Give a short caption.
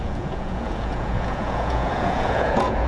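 Juki HZL-NX7 computerised sewing machine stitching a standard stitch through a quilt sandwich with its dual feed engaged.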